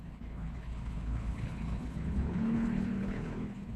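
A motor vehicle passes on the road, its engine growing louder to a peak about three seconds in and then fading away.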